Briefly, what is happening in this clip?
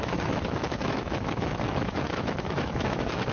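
Hirth F33 single-cylinder two-stroke engine of a MiniMax ultralight running steadily while the plane taxis on grass, heard from the open cockpit with wind on the microphone.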